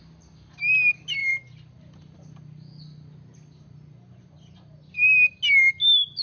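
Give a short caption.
Male oriental magpie-robin singing.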